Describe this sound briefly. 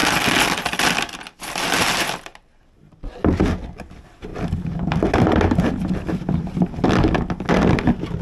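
Hands handling scrap power plugs and loose brass plug pins: a string of knocks, clicks and rattles.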